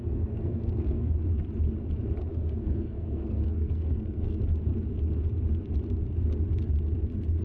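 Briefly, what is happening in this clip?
Steady low rumble of wind and riding noise on a bicycle-mounted action camera's microphone.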